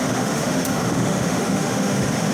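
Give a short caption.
Steady low hum and rumble of a cable car in motion, heard from inside the cabin on its way down.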